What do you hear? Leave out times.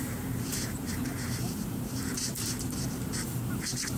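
Felt-tip marker rubbing on paper in short, irregular strokes as it colours in a drawing, over a faint steady low hum.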